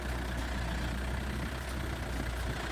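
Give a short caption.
Case Super M Series 2 backhoe loader's diesel engine running as the machine is driven.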